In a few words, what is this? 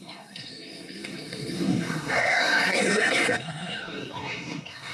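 rooster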